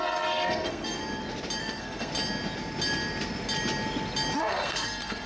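Train horn sounding once for about a second, then a train rolling along the track with a steady rumble and a regular clatter of wheels.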